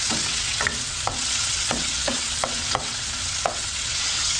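Onion, tomato and green chile sizzling in a nonstick frying pan for a sofrito, with a steady hiss, while a spatula stirs them, giving repeated short scrapes and taps against the pan.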